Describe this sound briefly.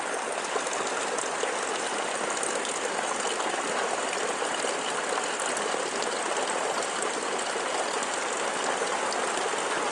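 Steady rush of water splashing and bubbling in a tarpaulin-lined fish pond, with small splashes ticking throughout.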